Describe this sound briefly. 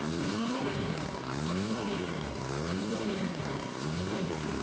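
Homemade 6.5 cc single-cylinder four-stroke glow model engine with a single rotary valve, running on methanol fuel.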